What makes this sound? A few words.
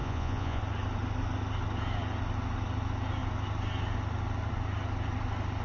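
diesel locomotive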